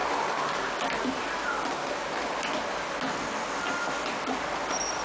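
A cat's claws picking at the sisal rope of a scratching post: irregular sharp clicks and scratches, the sharpest a little past halfway.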